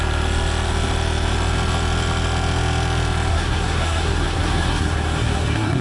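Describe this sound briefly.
Yamaha Serow 250's air-cooled single-cylinder four-stroke engine running steadily while the bike is ridden.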